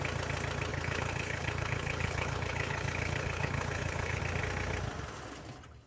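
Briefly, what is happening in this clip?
Mitsubishi 4D56 four-cylinder diesel engine starting up almost at once.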